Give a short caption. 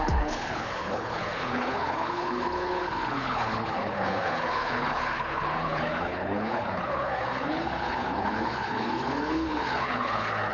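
BMW E36 drift car's engine revving up and down again and again, with tyres squealing and skidding as the car slides through donuts.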